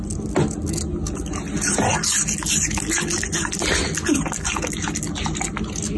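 A Shiba Inu biting and chewing a piece of raw apple: a run of crisp, wet crunches, thickest and loudest about two seconds in, with a last sharp crunch past the four-second mark.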